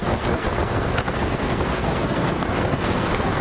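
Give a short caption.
Green Kawasaki sport bike cruising at highway speed: heavy wind rushing over the microphone, with the engine's steady tone underneath.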